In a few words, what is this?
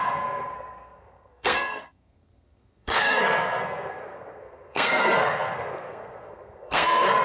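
pistol shots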